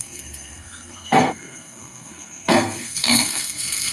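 A spoon knocks three times against the metal pot while stirring thick, cooked ven pongal. The first knock comes about a second in, and the other two come close together near the end.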